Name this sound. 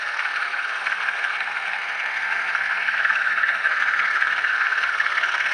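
model train sound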